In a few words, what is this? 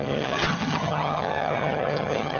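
cannon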